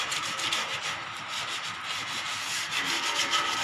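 Fine 120-grit sandpaper rubbed by hand along a welded steel railing tube in quick, irregular back-and-forth strokes, smoothing off weld bumps and flux before priming. The rasping stops abruptly at the very end.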